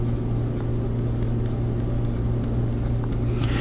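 Pencil writing on paper: faint, quick scratching strokes as words are written out, over a steady low hum.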